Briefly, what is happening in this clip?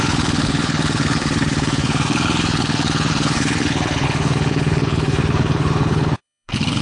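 Honda CB450 DOHC's parallel-twin engine running at a steady speed while the bike is ridden, heard close up. After a brief break the engine is heard again, less steady, as the motorcycle rides away up the street.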